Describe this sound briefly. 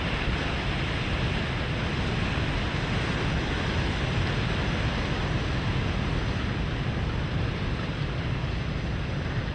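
Sea waves and wind buffeting the microphone: a steady rushing noise with a deep rumble underneath.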